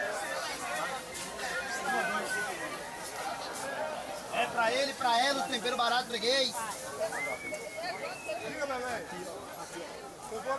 R. Act, Cachoeira - BA, Brasil - Feira, Vendedor de tempero - Market Place, green seasoning salesman
Feira, sábado de manhã, um feirante vende tempero verde.
Market Place, Saturay morning, a salesman sells green seasoning.
Cachoeira - BA, Brazil, 27 January